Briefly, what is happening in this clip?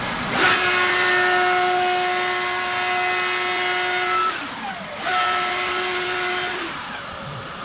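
A dust extractor runs with a steady rushing noise.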